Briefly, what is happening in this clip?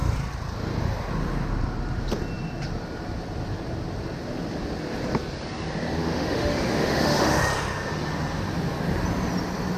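Road traffic passing and wind noise on the microphone while cycling.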